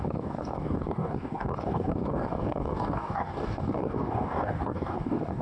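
Strong wind buffeting the microphone of a deck-mounted camera on a sea kayak being paddled through choppy sea, a steady loud rumble with crackling gusts, mixed with water splashing from the paddle strokes.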